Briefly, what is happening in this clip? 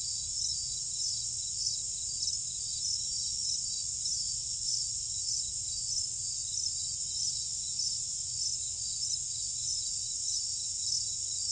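A dense night chorus of crickets: a steady, high-pitched trilling that pulses evenly.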